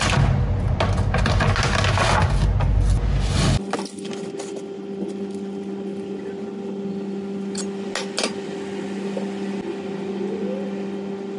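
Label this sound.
plastic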